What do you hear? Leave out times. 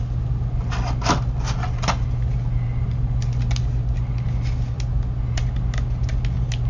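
Trading cards and packaging being handled: scattered small clicks and light crinkling over a steady low hum.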